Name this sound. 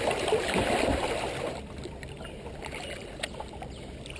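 creek water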